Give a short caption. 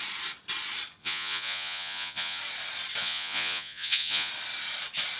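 Paint being sprayed onto the hand drill's metal body.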